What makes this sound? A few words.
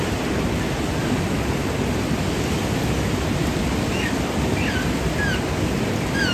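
monkey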